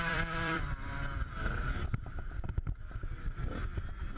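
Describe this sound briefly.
Yamaha YZ125 two-stroke single-cylinder motocross engine being ridden hard. Its pitch climbs and drops again and again as the rider revs out, shifts and backs off, heard from the bike itself with rough noise over the engine.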